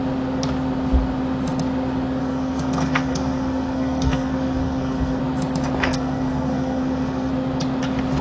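Scattered computer mouse and keyboard clicks, spaced irregularly about once a second, over a steady low electrical hum.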